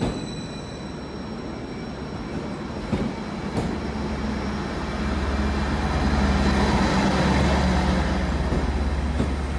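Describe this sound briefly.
Greater Anglia Class 755 bi-mode multiple unit rolling slowly past along the platform.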